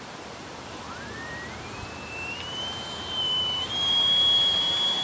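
Electric motor and propeller of a radio-controlled model plane whining, the pitch rising smoothly over about three seconds and then holding steady as it grows louder and nears.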